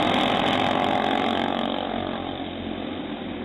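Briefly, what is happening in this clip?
A pack of dirt-track racing karts with small single-cylinder four-stroke clone engines running at race speed.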